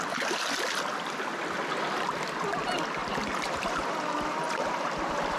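Small mountain trout stream running steadily over rocks, with a brief louder rush of noise about half a second in and a few small clicks.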